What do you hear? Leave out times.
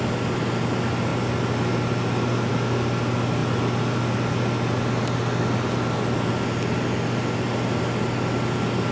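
A steady low mechanical hum under an even hiss, with a faint high tone held throughout.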